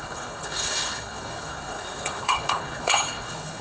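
A few short, sharp clicks and knocks, the loudest about three seconds in and just before the end, as small tile pieces and the vent tray are picked up and set down.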